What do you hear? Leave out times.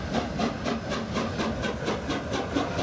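Peppercorn Class A1 steam locomotive 60163 Tornado, a three-cylinder Pacific, pulling away from a stand.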